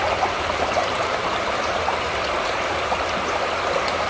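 Water of a small, shallow creek rippling steadily over stones and around branches.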